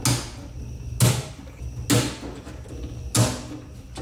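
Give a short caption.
Screwdriver turning out the screws of a DVD player's metal case.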